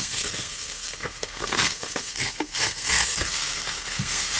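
Paper mailer envelope crinkling and tearing as it is handled and pulled open by hand: a run of irregular rustles and sharp crackles.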